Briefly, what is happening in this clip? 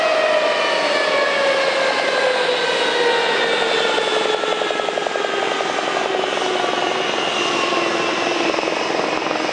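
Boeing B-52 Stratofortress jet engines spooling down after shutdown: several whines glide slowly downward in pitch under a loud rush that gradually fades.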